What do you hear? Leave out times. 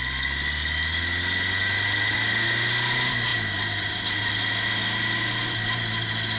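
Formula Ford race car's engine heard from the cockpit.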